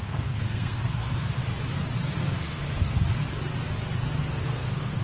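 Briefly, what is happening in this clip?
An engine running steadily at a low, even hum under a constant hiss.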